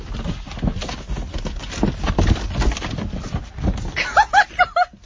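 Scuffing, knocking steps and handling noise as someone runs with a handheld phone. About four seconds in come four or five short, high squeals, each rising and falling in pitch.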